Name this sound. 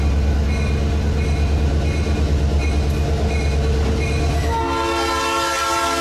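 train horn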